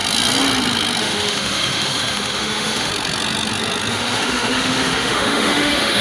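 Heavy diesel engines running steadily: a dump truck loaded with soil pulling away, with an excavator at work close by.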